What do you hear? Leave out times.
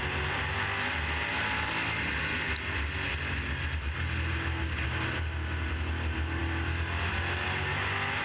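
Modified race car's V8 engine at racing speed, heard up close from on board. The engine note rises on the straights and drops off in the turns, lap after lap, over a constant low drone.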